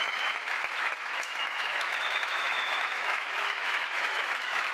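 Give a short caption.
Crowd applauding steadily, the dense patter of many hands clapping.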